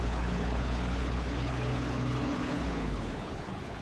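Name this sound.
engine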